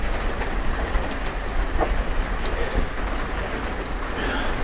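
Rain falling steadily on the chicken coop roof, an even hiss sprinkled with many small ticks.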